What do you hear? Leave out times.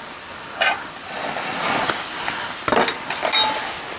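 A black steel square set down and slid into position on a pine board.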